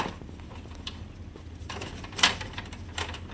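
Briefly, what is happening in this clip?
Scattered plastic clicks, knocks and a short rattle from a laser printer's right-side access door being unlatched and swung open and its inner parts handled. About a dozen sharp taps.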